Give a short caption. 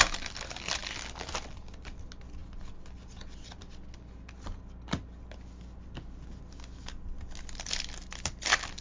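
Foil trading-card packs being torn open and crinkled, in several short bursts of crackling with sharp clicks between them.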